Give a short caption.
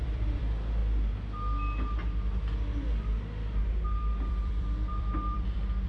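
Tracked excavator's diesel engine running steadily under digging work, with its alarm sounding in runs of short, high, evenly spaced beeps.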